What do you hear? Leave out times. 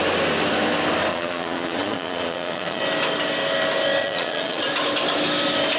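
A 620 hp Case IH Quadtrac tractor running steadily under load as it pulls a 16-row Orthman 1tRIPr strip-till bar through corn stalks, with a steady whine.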